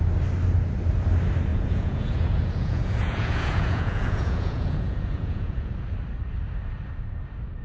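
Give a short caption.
An airplane passing by.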